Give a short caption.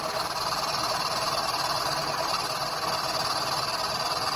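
Milling machine running a 15 mm cutter and feeding it across an engine block face to mill a flat between two cylinder liners. A steady machining whir.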